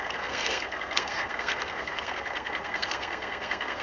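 Steady background hiss with a few faint clicks as a die-cast toy truck is handled and set down on a tabletop.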